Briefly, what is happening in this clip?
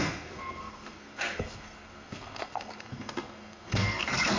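Scattered knocks and clicks of handling and movement on a hardwood floor.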